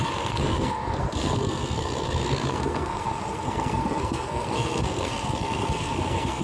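Wind rumbling over the microphone of a camera on a moving bicycle, mixed with tyre noise on the road, with a thin steady whine running under it.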